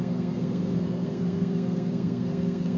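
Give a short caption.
A steady low hum made of several fixed tones, with a few faint soft taps.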